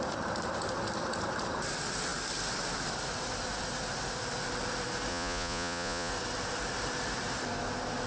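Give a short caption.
Food-factory production machinery running: automatic packaging machines and conveyors make a steady mechanical din.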